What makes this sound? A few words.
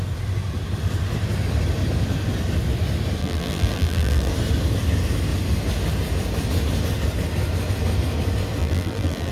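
freight train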